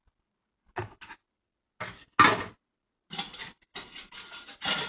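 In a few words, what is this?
dishes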